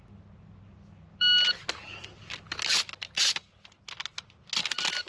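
A shot timer's start beep about a second in. Then a quick series of sharp clacks as shells are pushed into a semi-automatic shotgun's magazine tube and the charging handle is worked to chamber a round. A second beep, the timer's 3.5-second par-time signal, sounds near the end.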